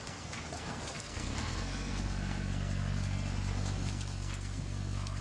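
Continuous splashing and slapping of a dense crowd of feeding fish thrashing at the water's surface. A boat engine's low, steady idle comes in about a second in and runs under the splashing.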